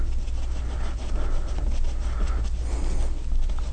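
Small paintbrush dabbing and stroking acrylic paint onto a stretched canvas: soft, irregular scratchy strokes, over a steady low hum.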